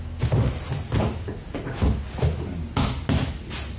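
A series of about six dull thumps and knocks as a leather-covered, wood-framed sofa seat section is set down and shifted into place on its wooden base.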